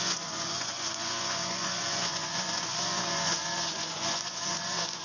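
Mitsubishi TU43 two-stroke brush cutter running steadily at high speed, its nylon-line trimmer head cutting through grass.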